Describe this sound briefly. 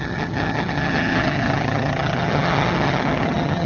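BMW G650GS single-cylinder motorcycle engine running under way, with wind noise over the microphone.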